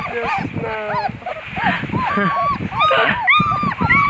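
Puppies whimpering and yipping in many short, high squeaks that rise and fall in pitch, with a louder flurry a little after three seconds.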